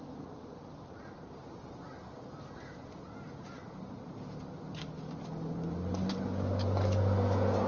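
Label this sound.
ratchet wrench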